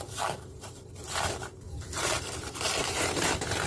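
Plastic cling film crinkling as it is peeled back from the rim of a bowl, in a string of irregular rustles.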